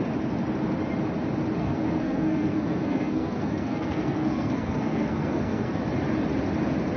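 Steady ambient noise of an underground MTR station concourse: an even rumble and hum with no distinct events.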